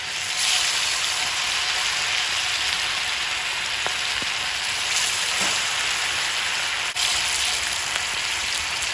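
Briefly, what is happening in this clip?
Chilli-masala-coated fish slices frying in hot oil in a wide pan, a steady loud sizzle.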